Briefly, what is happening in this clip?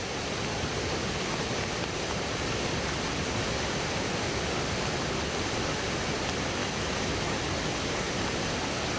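Rushing floodwater of a swollen river churning over rocks: a loud, steady, even rush of water.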